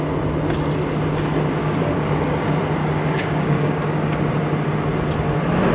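Volvo crawler excavator's diesel engine idling steadily, with a few light knocks and rattles as someone climbs into the cab. About five and a half seconds in, the engine speeds up and gets louder.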